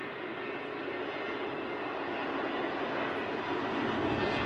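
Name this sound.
jet engine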